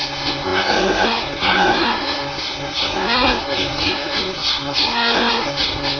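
Gold Dollar 66 straight razor scraping through stubble in quick short strokes, a crisp rasp about three or four times a second. Breathing through the nose can be heard now and then.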